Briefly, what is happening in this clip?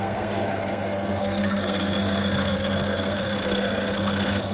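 Metal lathe running with a steady motor hum while a drill bit in the tailstock chuck cuts into spinning stainless steel round stock.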